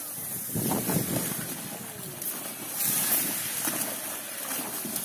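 A dog bounding and splashing through shallow sea water at the shoreline, with louder splashes about a second in and again around three to four seconds in. Wind buffets the microphone over the wash of small waves.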